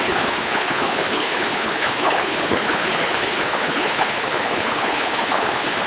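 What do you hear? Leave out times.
Many air-braked rowing ergometer flywheels spinning at once, a loud steady rushing din that swells faintly with the rowing strokes.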